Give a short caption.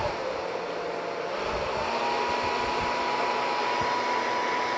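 Handheld hair dryer blowing steadily, a rush of air over a motor whine.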